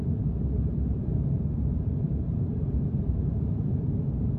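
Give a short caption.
Steady low rumble of an Embraer 175 jet heard inside its cabin from a seat over the wing, as the airliner rolls along the ground toward takeoff: its two CF34 turbofan engines and the wheels on the pavement.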